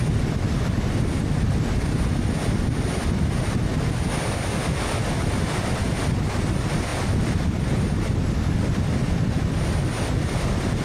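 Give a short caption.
Wind rushing over the microphone of an action camera mounted outside a moving car, together with road and tyre noise. The noise is loud and steady, swells briefly a few times, and carries a faint high whine throughout.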